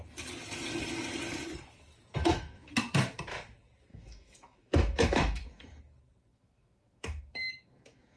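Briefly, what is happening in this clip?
Kitchen handling sounds.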